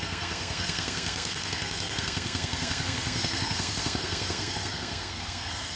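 EMD GT42AC diesel-electric locomotive approaching slowly at the head of its train, its diesel engine giving a steady low drone with a fast throbbing pulse.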